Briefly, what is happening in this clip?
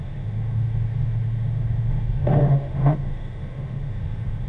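Car driving on wet pavement, heard from inside the cabin: a steady low rumble of engine and tyres.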